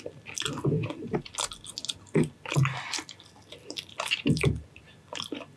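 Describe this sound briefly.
A person eating close to the microphone, chewing and biting mouthfuls of food, with many short, irregular clicks throughout.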